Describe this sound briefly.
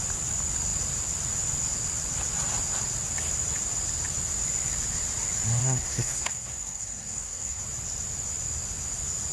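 Insects droning steadily at a high pitch, with a fine rapid pulse. Underneath is a low rumble, and a few faint clicks come through.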